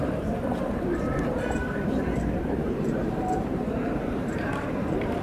Rue Prte Reine, Chambéry, France - Place St Léger
Place St Léger au pied de la fontaine non activée, beaucoup de monde sur les terrasses de bars avec le beau temps.